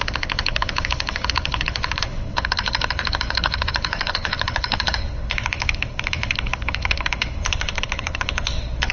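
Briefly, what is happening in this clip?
Continuous typing on a stock Keychron Q10, a fully aluminum, gasket-mounted Alice-layout mechanical keyboard with OSA-profile keycaps and tactile switches, taken to be Gateron Browns. The keystrokes come as a dense, fast clatter.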